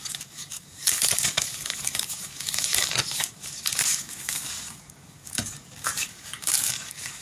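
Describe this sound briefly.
Cardboard and paper packaging rustling, crinkling and tearing as a coiled braided cable is unwrapped from its paper sleeve.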